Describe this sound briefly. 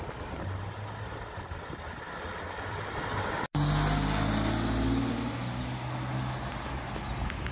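Sports car engines running loud and accelerating, the engine pitch climbing in rising sweeps as the cars pull away.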